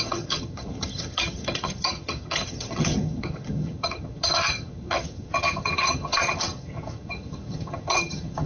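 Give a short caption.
A steel clutch pressure plate being fitted onto an engine's flywheel over a clutch disc: irregular metal clinks and light knocks as the parts touch and are shifted into place.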